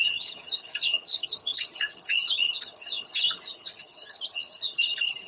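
Small birds chirping in a continuous chorus of short, high, overlapping notes.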